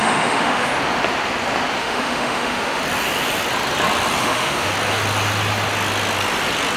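City street traffic: a steady wash of passing cars, with a low hum for a second or two in the second half.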